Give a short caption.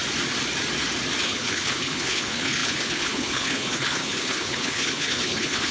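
Roasted peanuts tumbling in a rotating drum roaster and pouring out of its mouth into a sack.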